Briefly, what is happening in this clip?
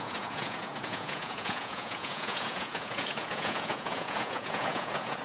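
Loaded wire shopping cart rattling as it is pushed over pavement.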